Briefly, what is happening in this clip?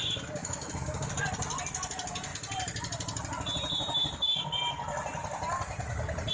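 Road traffic on a highway with people's voices.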